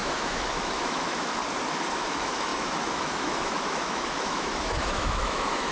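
Jordan River water rushing steadily past, with a few low thuds near the end.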